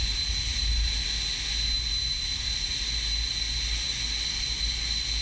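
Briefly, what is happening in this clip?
SEPECAT Jaguar's Rolls-Royce Turbomeca Adour turbofan engines running on a ground run.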